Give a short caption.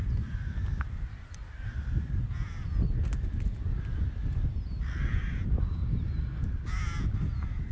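Wind buffeting the microphone with a heavy rumble, while crows caw again and again through it.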